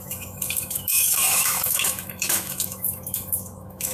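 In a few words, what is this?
ladle in pot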